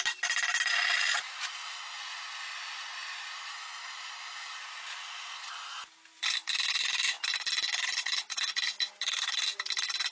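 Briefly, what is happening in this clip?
Hand metal file rasping across the edges of rough pallet-wood boards in repeated back-and-forth strokes, smoothing the crate's edges.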